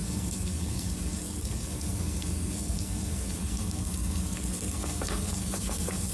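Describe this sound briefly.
Diced onion and garlic sizzling as they fry in a pan, over a steady low hum.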